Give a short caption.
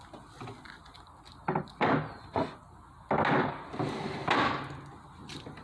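Solid alder table leaves being handled: a series of wooden knocks and short scrapes, wood on wood.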